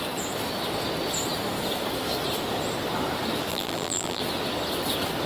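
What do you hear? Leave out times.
Steady outdoor background noise.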